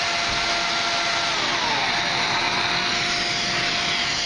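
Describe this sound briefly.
Festool Domino XL joiner cutting mortises with a shop vac running on it for dust extraction: a steady motor whine over a rush of air. The whine's pitch steps up and down several times as the cutter plunges and takes load.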